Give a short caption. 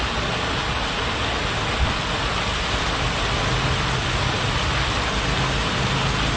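Lake fountain jets spraying and splashing back onto the water: a steady, even rush of falling water.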